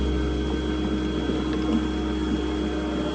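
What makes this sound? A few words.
electrical hum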